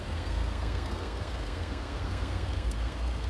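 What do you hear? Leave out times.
Strong wind buffeting the microphone with a heavy, uneven low rumble over the hiss and wash of breaking surf.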